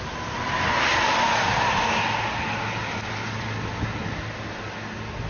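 A bus passing at speed on a rain-soaked road: the hiss of its tyres on the wet surface swells about a second in and fades away, with a slightly falling tone as it goes by. A low steady engine hum follows.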